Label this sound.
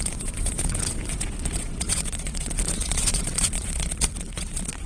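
mountain bike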